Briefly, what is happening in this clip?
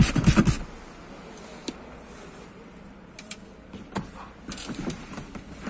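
Rattling clatter and knocks of a manual wheelchair and car seat being shifted against as a person transfers from the chair into a car.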